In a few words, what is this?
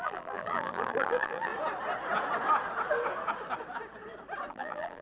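audience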